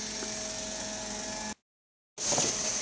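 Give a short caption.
Truck-mount hot-water extraction wand on carpet.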